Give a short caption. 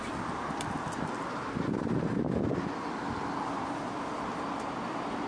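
Steady distant city street traffic.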